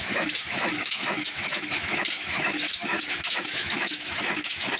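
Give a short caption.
Old black stationary diesel engine running steadily, its exhaust beating in a fast, even knock.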